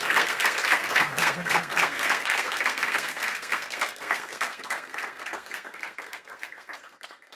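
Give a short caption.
An audience applauding steadily.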